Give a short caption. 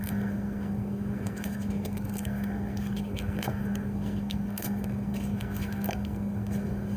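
Black foam adhesive dimensionals being peeled from their backing sheet and pressed onto cardstock by hand: scattered faint small clicks and ticks, over a steady low hum.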